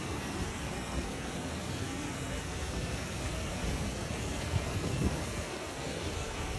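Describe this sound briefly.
Muddy floodwater pouring down a rocky cutting in many falls.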